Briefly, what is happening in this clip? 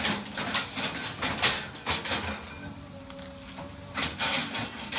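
Mini excavator's engine running steadily while its bucket rips a tree stump and roots out of the ground.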